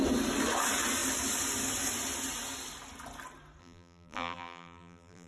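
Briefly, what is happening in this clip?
Commercial flushometer toilet flushing after its button is pressed.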